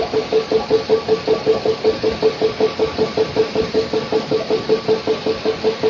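High-speed die-cutting machine running, its press cycling in an even rapid beat of about five to six strokes a second, each stroke carrying a short pulsing hum.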